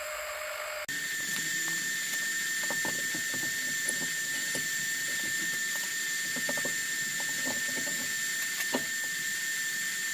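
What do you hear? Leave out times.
Cordless power tool running with a steady high whine.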